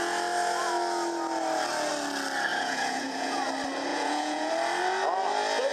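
A car's engine held at high revs while the car slides sideways on spinning rear tyres, with tyres squealing and smoking. The engine note dips slightly midway, then rises and wavers near the end as the revs are worked.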